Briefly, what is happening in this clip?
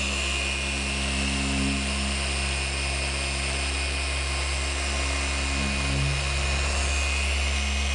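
Electric machine polisher running steadily as its foam pad works a one-step compound over car paint.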